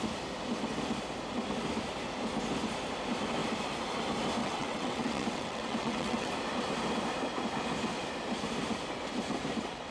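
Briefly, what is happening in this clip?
EH500 electric locomotive hauling a freight train of tank wagons: a rumble that grows steadily louder as it approaches.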